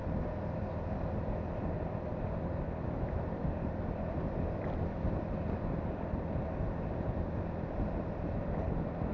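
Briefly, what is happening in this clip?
Honda Forza 300 scooter's single-cylinder engine running steadily at cruising speed, under wind rush on the microphone, with a steady whine held near one pitch.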